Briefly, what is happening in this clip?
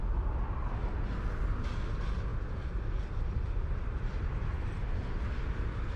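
CSX double-stack intermodal freight train rolling past, a steady rumble and clatter of container cars' wheels on the rails.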